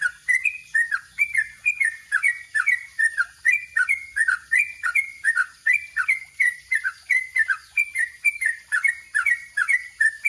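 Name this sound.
bulbul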